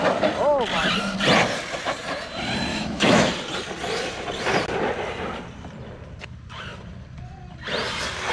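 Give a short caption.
Electric RC monster truck, an Arrma Kraton V2 with a Hobbywing Max6 brushless system, driving hard on asphalt and grass: the motor whine rises and falls with the throttle over tyre noise, with several sharp knocks from landings or hits.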